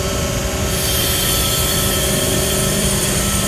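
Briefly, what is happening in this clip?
Sydney Trains V-set double-deck electric train pulling away and running past close by. Its motors whine, rising in pitch as it gathers speed, over the rumble of its wheels on the track, growing louder as it nears.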